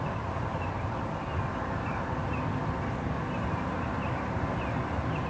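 Open-field ambience: a steady low rumbling background noise with faint, short bird chirps scattered throughout.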